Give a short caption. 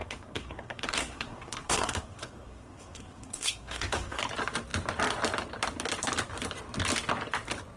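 Clear plastic bags crinkling and crackling as hands handle them, in quick irregular bursts of crackles.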